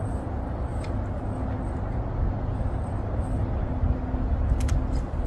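Steady low outdoor rumble, with a few faint sharp clicks: one about a second in and two near the end.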